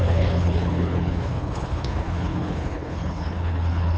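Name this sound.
lighter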